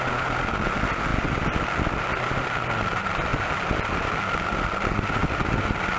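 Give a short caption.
Pair of West Bend 820 two-stroke kart engines running hard at race speed, the revs climbing and dropping several times, heard with heavy wind rush.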